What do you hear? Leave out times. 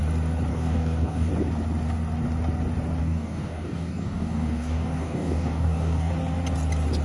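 Komatsu D51 bulldozer's diesel engine running steadily under load, its pitch dipping and recovering now and then as it pushes soil, with a few short clanks.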